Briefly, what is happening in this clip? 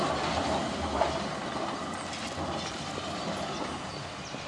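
Articulated tram passing close by, its wheels rumbling and clattering over the rails, with sharp clicks here and there. The sound swells as it passes and fades as it moves away.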